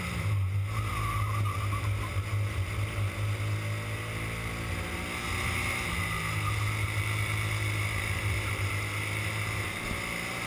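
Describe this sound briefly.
Racing go-kart engine at race pace, heard on board: the engine note drops several times as the kart slows for corners and climbs again as it accelerates out.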